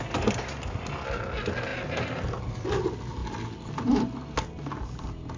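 A plastic toy police car being handled and moved over a hard surface: irregular plastic clicks, knocks and scraping.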